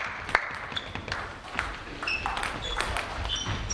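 Table tennis ball clicking off bats and table, the rally stopping about half a second in. After that, a few scattered ball taps and short high squeaks of sports shoes on the hall floor.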